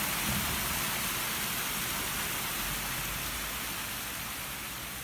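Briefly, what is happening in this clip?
Water cascading down the tiers of a stepped stone fountain.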